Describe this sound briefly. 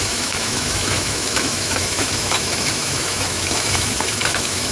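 Potato-and-tapioca cracker slices deep-frying in hot oil: a steady sizzle with scattered crackles and pops.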